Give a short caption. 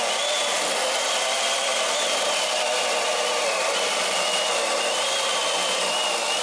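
Cordless mini chainsaw, fitted with a non-original replacement motor and a freshly hand-sharpened chain, cutting through a frozen, green walnut branch: steady motor and chain noise with a wavering high tone. It runs in two cuts.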